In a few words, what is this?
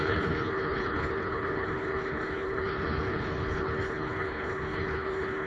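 motorcycle engine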